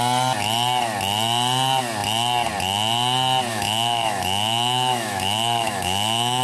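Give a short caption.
Two-stroke Stihl chainsaw ripping a log into lumber under full throttle.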